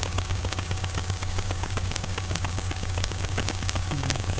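Two dogs play-wrestling: a dense crackle of quick clicks and scuffling over a steady low hum, with a short low vocal sound near the end.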